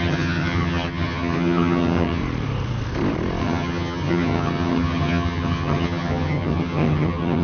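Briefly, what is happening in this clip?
Yamaha 250 two-stroke dirt bike engine running hard and revving up and down while riding a motocross track, heard from a camera on the handlebars.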